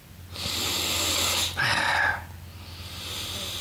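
A man sniffing a glass of brown ale to smell its aroma, drawing in a long, soft breath through his nose, then a shorter, louder breath about two seconds in.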